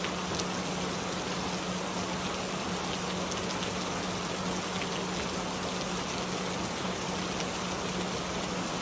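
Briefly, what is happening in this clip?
Steady rain with a continuous low tone held underneath it, a frequency track mixed in for headphone listening. A few individual drops tick out slightly above the constant patter.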